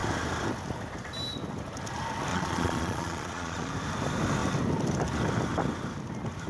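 Motorcycle running steadily at riding speed over a rough brick-paved road, engine and road noise mixed together.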